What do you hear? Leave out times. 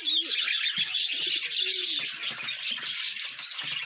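Fantail pigeons cooing in a loft, over a steady, dense chirping of many birds that runs throughout.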